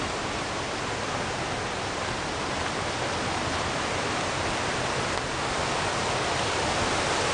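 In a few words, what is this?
waterfall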